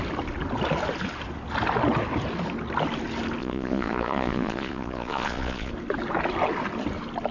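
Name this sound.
kayak paddle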